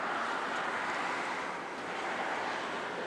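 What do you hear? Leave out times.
Cars passing on a residential street, their tyre and engine noise swelling and fading, with some wind on the microphone.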